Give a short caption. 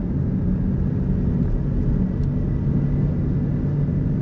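Audi A6 C7 3.0 TDI V6 diesel, heard from inside the cabin, under full-throttle acceleration from a standstill.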